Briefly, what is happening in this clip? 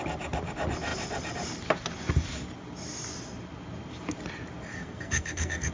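Small hand file scraping back and forth across the bite area of a saxophone mouthpiece, wearing down the new bite-plate material in fast, repeated strokes.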